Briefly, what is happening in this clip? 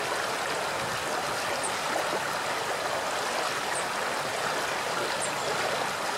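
Shallow stream flowing over stones, a steady babbling rush of water, with faint short high ticks scattered through it.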